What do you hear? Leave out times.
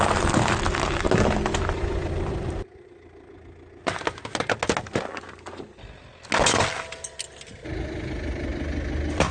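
A car's tyre slowly rolling over and crushing items on asphalt in a series of short cuts.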